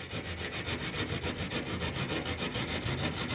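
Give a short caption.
Hand drywall jab saw cutting through sheetrock with rapid, even back-and-forth strokes, making the horizontal cut of an old-work box opening first to check for a stud.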